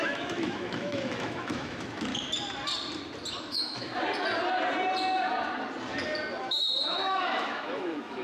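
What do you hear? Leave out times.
A basketball dribbled on a hardwood gym floor, with sneakers squeaking and players and spectators talking and calling out, all echoing in the gym.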